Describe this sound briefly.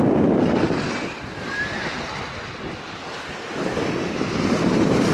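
Wind buffeting the microphone over small waves washing onto a sandy shore.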